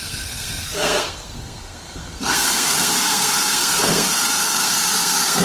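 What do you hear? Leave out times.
GWR-design 0-6-0 pannier tank locomotive 9681 getting a train under way. Steam hisses throughout.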